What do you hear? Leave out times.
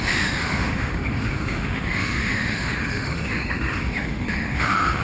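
Many harsh bird calls, short croaks and caws scattered throughout, over a steady low background rumble.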